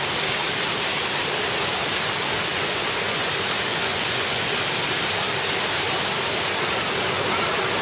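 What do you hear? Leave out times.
Waterfall pouring into a pool: a steady, even rush of falling water.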